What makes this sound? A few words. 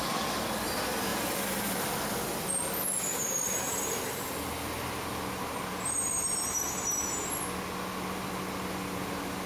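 bus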